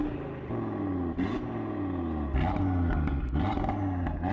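Audi TT RS's 2.5-litre turbocharged five-cylinder engine revved hard at standstill in a string of throttle blips, the pitch rising and falling away about six times; very loud at the exhaust.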